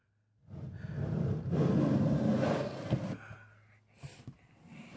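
Plastic reptile tub scraping as it is slid along a rack shelf, with a sharp click a little after three seconds in, then more scraping near the end.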